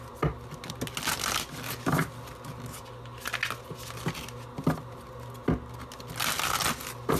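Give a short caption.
A deck of tarot cards being shuffled by hand: uneven runs of quick swishes and card clicks, some sharper than others, with short pauses between.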